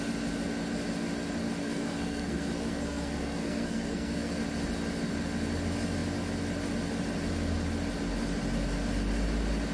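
A steady machine hum with an even hiss, and a deeper rumble that comes and goes.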